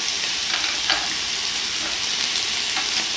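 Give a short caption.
Beef intestines (small intestine, large intestine and abomasum) and beef heart sizzling on a hot grill plate, a steady hiss, with scattered clicks and scrapes of tongs turning the pieces.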